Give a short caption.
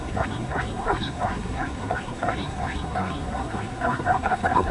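Young guinea pigs squeaking.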